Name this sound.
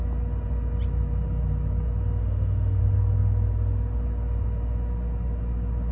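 hum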